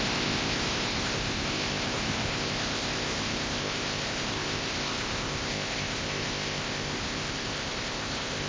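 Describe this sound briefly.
Steady rush of airflow over a wing-mounted camera on a light aircraft in flight, a loud, even noise that does not change.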